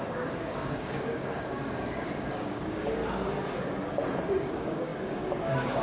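Felt-tip marker squeaking on a whiteboard in short high squeals while words are written, over a steady background hiss. A small tap sounds about four seconds in.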